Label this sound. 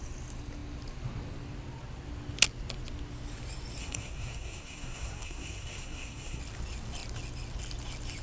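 fishing reel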